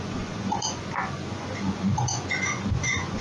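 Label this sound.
computer mouse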